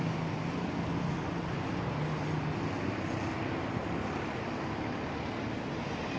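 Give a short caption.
Steady hum of motor engines with traffic-like noise and wind on the microphone.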